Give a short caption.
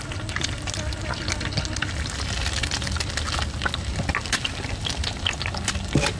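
Eggs frying and sizzling in a clay pan over a wood fire, the hiss swelling now and then. A few sharp cracks are scattered through as eggs are broken on the pan's rim.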